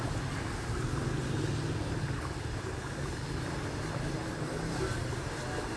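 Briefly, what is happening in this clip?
Motorbike and car engines running steadily in street traffic on a flooded road.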